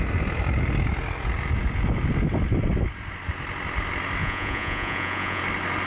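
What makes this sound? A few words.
backhoe loader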